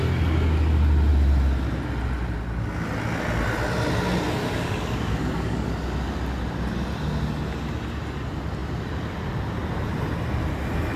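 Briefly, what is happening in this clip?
Twin CFM56 turbofan engines of an Airbus A320-214 running at takeoff thrust as it lifts off and climbs out.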